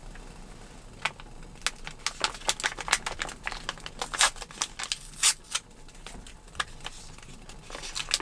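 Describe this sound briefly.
Plastic packet of instant miso soup base being handled and torn open: a run of sharp crinkles and crackles.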